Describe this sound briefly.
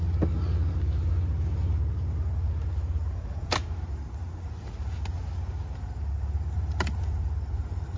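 Steady low wind rumble buffeting the microphone.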